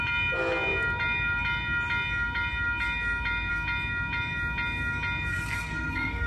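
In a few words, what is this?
train horn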